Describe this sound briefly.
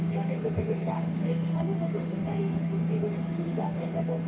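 Airliner cabin during taxi: a steady low hum from the aircraft, with indistinct voices of other passengers talking over it.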